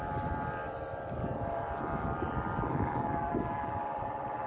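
Steady droning of several kite flutes sounding together at different pitches overhead in strong wind, with wind rumbling on the microphone.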